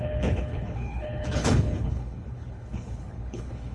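E531-series commuter train's two-tone door chime repeating over a steady low rumble, with two sharp knocks, the loudest about 1.5 s in, as the sliding doors move; it is quieter after that.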